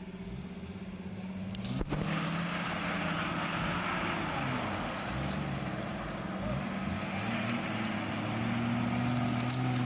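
Lifted Jeep Wrangler's engine revving up and down under load as its mud tyres churn through deep mud and water, with a single sharp crack about one and a half seconds in.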